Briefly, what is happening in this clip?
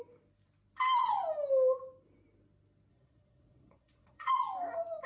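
Chihuahua howling: four long howls, each falling in pitch, with short pauses between.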